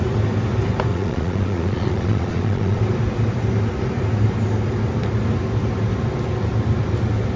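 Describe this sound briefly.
Steady low drone of a city's distant traffic, with a constant low hum underneath.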